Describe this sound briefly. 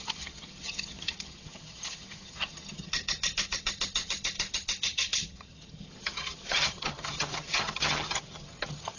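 Wooden knocks, clicks and scrapes of a person climbing a tree on lashed wooden crossbars and a pole ladder.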